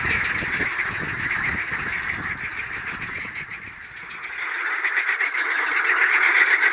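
A chorus of water frogs calling, a dense pulsing croak from several frogs at once, louder from about four and a half seconds in. A low rumble under the first half fades out about four seconds in.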